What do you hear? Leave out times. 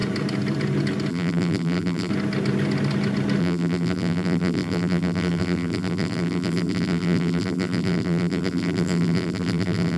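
Milling machine spindle running steadily, its freshly resharpened 6 mm end mill cutting a test slot in a metal block: a constant mechanical hum.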